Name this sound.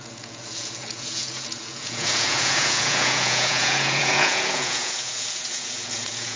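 vehicle engine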